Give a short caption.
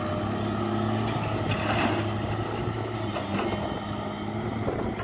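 Volvo crawler excavator's diesel engine running steadily under hydraulic load while the bucket digs, with dirt and stones scraping and clattering now and then.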